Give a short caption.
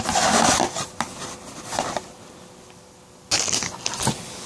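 Plastic toy packaging being handled and crinkled in irregular bursts with short pauses.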